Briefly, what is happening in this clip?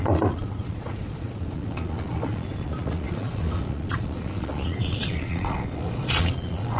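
Close-up eating sounds: chewing and wet mouth smacks of spaghetti being eaten, with scattered sharp clicks of a fork and glass against the plate.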